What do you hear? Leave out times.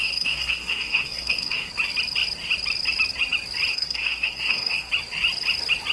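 Steady chorus of calling insects and frogs: a high continuous trill with a fast, even pulsing chirp beneath it.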